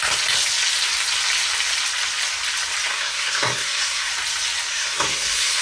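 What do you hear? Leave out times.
Bacon and mini sausages sizzling steadily as they fry, the bacon turning crisp, with occasional short knocks of a utensil stirring them around.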